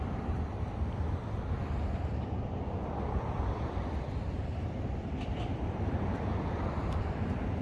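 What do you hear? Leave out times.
A motor vehicle running with a steady low hum.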